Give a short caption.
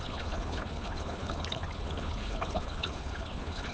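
Water splashing and trickling with many small drips and clicks, and a few short bird chirps.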